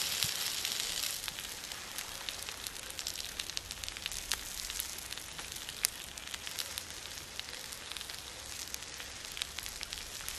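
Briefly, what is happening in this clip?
Vegetable kebabs and bread sizzling on a cast-iron griddle and grill grate over a wood fire, a steady hiss that swells a few times, with occasional sharp pops.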